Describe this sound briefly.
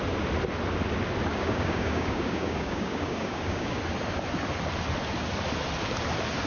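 Rushing water of small cascades and a waterfall pouring over mossy rocks into pools, a steady, loud hiss of water with no pitch.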